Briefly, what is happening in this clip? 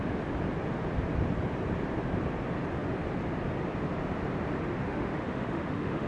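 Ocean surf breaking on a sandy beach: a steady rush of waves and whitewash.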